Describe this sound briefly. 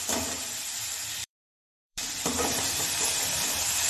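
Diced potatoes and broccoli frying in oil in a metal kadhai, sizzling steadily while a spatula stirs and scrapes against the pan.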